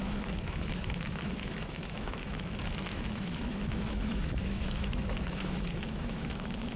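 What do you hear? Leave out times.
Wind buffeting the microphone of a bike-mounted camera while a bicycle rolls along a dirt trail, with a steady rumble and a constant crackle and rattle from the tyres and mount.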